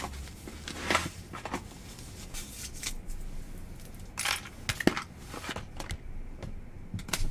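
Rustling and scattered light clicks and knocks as small objects are picked up and handled. A louder, duller rustle comes near the end.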